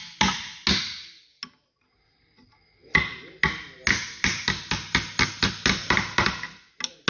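Brass hammer tapping on an aluminum bar used as a drift, driving a carrier-bearing shim into a Nissan R200 differential housing. Two strikes, a pause of about two seconds, then a run of quicker light taps at about four a second until the shim seats.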